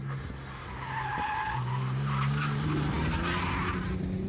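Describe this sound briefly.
Nissan Z sports car lapping hard, its engine note falling and rising with the throttle.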